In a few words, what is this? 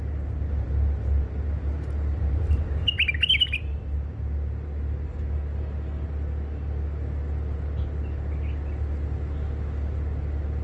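bulbul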